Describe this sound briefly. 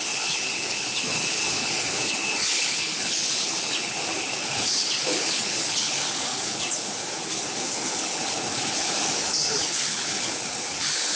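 Automated bottle conveyor and packing machinery running: a steady machine hiss with a constant high whine and a lower hum, broken by frequent short, sharp air hisses and clicks at irregular intervals.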